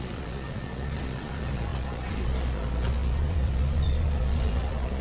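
Steady low mechanical rumble, swelling a little toward the middle and easing near the end.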